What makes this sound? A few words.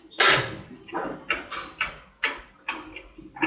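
clicks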